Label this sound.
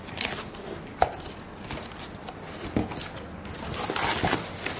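packing paper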